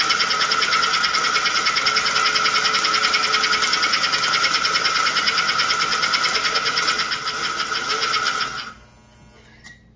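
Steady electric buzzing with a fast, even pulse, like a small motor or vibrating pump running, while smoke is being made. It cuts off about nine seconds in, followed by a faint click.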